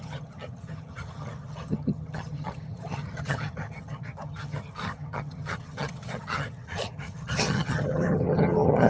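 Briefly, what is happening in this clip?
Two Rottweilers playing with bowling balls.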